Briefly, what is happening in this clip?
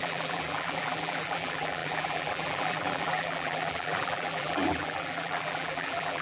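Spiced gravy with fried koi fish simmering in a kadhai on a gas burner: a steady hiss over a low constant hum.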